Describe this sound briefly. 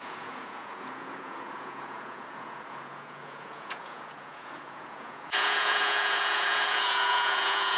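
Circular saw on a guide rail cutting through a 5/8-inch wooden tabletop.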